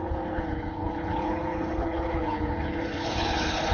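KDS radio-controlled helicopter's motor and rotor running, a steady buzzing tone with a low rumble underneath. About three seconds in, the pitch rises and the sound grows louder and hissier.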